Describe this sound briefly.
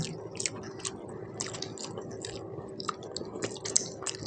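Close-miked eating by hand: rice being squeezed and mixed into thin mutton curry with wet squelches, along with chewing and lip smacks.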